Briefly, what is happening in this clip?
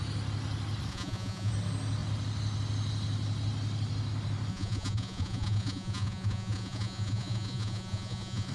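A 2007 Pierce Quantum fire engine's diesel engine grows louder as the truck approaches and pulls up close.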